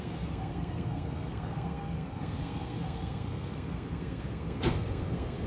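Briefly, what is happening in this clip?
Interior of a Hankyu train car drawing to a stop at a subway platform.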